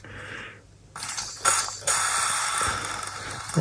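WD-40 aerosol can spraying through its straw: a steady hiss starting about a second in and lasting over two seconds. It is a weak spray from a nearly spent tin, with only a little coming out.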